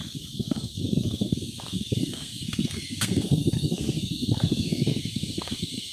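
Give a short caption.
A steady, high-pitched chorus of forest insects.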